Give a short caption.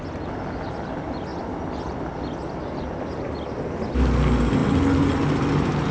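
Steady outdoor rumble with a few faint high chirps.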